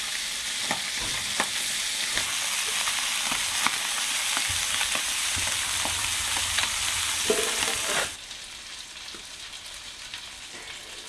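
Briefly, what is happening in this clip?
Small marinated whole fish frying in hot oil in a black iron pan.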